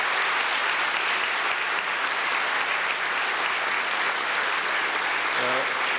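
Large audience of seated delegates applauding steadily. A brief voice cuts through the clapping a little after halfway.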